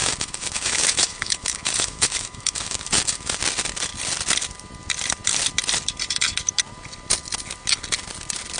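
Clear plastic bags crinkling and rustling as they are opened by hand, with irregular light clicks and clatters of small metal and plastic spotlight parts being set down on a table.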